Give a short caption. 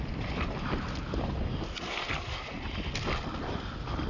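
Wind rushing over the camera microphone as a mountain bike rides fast down a dirt singletrack.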